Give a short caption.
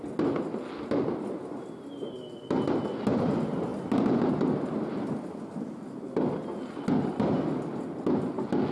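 Fireworks display.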